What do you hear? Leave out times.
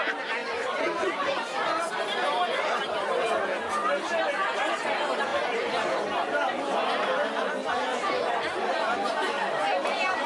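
Crowd chatter: many people talking over one another at once, a steady hubbub filling a crowded room.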